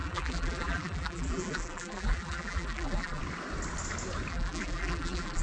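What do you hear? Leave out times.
River water flowing: a soft, steady rush with a few faint ticks.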